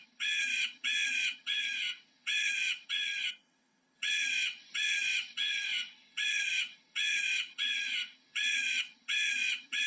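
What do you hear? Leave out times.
Eagle calling.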